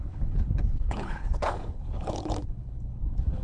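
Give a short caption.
Heavy wind rumble on the microphone, with irregular scraping and clicking as a plastic RV sewer hose and its fittings are handled and fitted onto the tank outlet.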